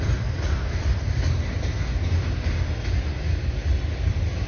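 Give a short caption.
Double-stack intermodal freight train's well cars rolling slowly past: a steady low rumble of wheels on rail.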